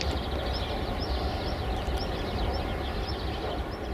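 Birds chirping in a dense run of quick, high, short notes over a steady low rumble, with a couple of sharp clicks right at the start; the whole sound fades gradually near the end.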